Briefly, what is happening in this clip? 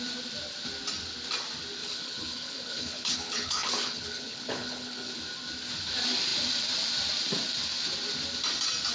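Food sizzling on a hot teppanyaki steel griddle, with a metal spatula and knife clicking and scraping against the plate.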